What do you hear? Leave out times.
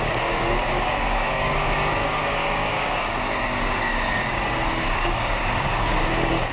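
B-Mod dirt-track race car's engine heard from inside the cockpit, running loud and steady.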